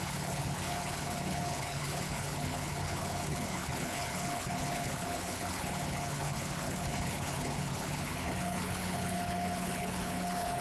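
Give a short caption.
Abra water taxi's inboard diesel engine running steadily under way, a low drone with a thin steady whine above it, over a hiss of water and wind.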